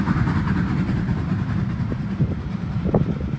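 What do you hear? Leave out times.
Steam-hauled passenger train running away: the locomotive's exhaust beats and the rumble of the train fade steadily as the coaches roll past.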